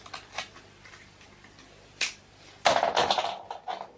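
A few light clicks from handling a small Christmas ornament, then, about two and a half seconds in, a sharp knock as the unwrapped ornament drops onto the floor, followed by a quick clatter of smaller knocks that dies away within a second.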